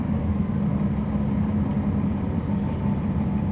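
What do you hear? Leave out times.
Inside the cabin of a 2011 NABI 416.15 (40-SFW) transit bus, its Cummins ISL9 inline-six diesel runs steadily.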